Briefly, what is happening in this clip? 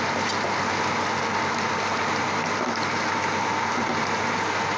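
Curry simmering in a metal pot with a steady bubbling hiss, while a spoon stirs it, knocking and scraping against the pot.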